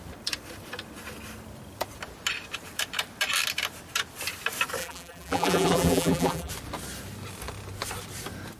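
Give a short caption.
Hand work on the engine's plastic lower timing cover: scattered clicks, taps and light clinks as it is handled and worked loose.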